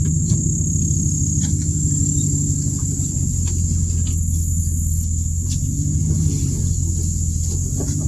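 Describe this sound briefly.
Dodge Ram pickup's engine running at low speed, heard from inside the cab, its pitch rising and falling a little as the truck creeps along a rough woodland path. Scattered light clicks and knocks come from the truck moving over the uneven ground, over a steady high-pitched whine.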